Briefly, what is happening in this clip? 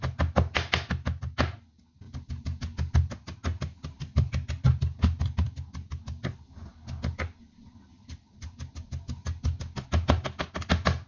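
Beef being minced by hand with a large kitchen knife on a wooden cutting board, the blade knocking the board.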